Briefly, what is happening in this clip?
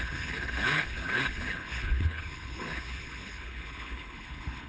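Honda CR250R two-stroke dirt bike engine under way, its pitch rising and falling with the throttle, with heavy wind rumble on the microphone.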